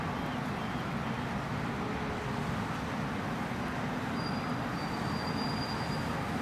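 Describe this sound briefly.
A steady rumble of boat engines and churning water.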